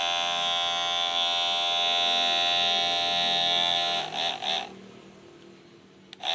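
Kemei 1031 cordless hair clipper switched on after repair, its motor and blade buzzing steadily. About four seconds in it stops with a brief sputter, then runs again for about a second near the end.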